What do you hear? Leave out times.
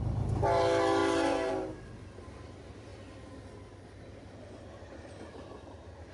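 Diesel freight locomotive sounding its horn long, short, long while passing close by, its engine loud underneath.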